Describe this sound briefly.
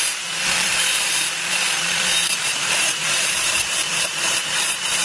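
Angle grinder with a diamond disc cutting through a sheet of small mosaic tiles: a steady, loud grinding hiss over a low motor hum.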